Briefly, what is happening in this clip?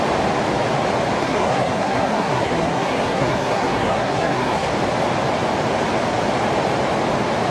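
Steady rushing of river water flowing over a stony bed.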